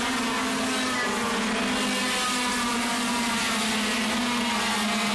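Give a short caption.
A pack of Yamaha two-stroke kart engines racing, several engines at different pitches overlapping in a loud, steady drone that slowly rises and falls as they work through a corner.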